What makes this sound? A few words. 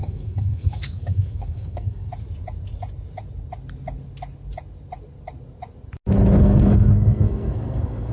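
turn signal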